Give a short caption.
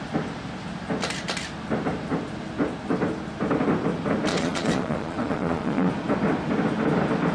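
Fireworks display heard from a distance.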